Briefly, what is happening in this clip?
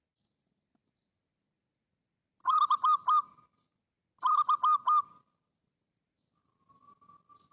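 Zebra dove (perkutut) cooing: four short phrases, each a quick run of rolling coo notes, with a faint drawn-out note leading into the last phrase.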